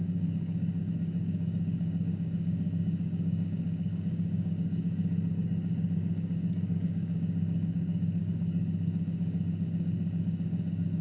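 Electric potter's wheel motor running at a steady speed, giving an even low hum while clay is thrown on it.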